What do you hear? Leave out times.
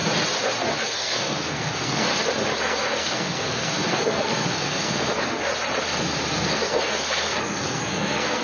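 Pressure washer's high-pressure water jet spraying, a steady hiss with slight rises and falls.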